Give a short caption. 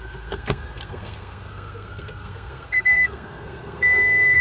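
Toyota Prius dashboard chime beeping as the car is powered on with the ODO button held down.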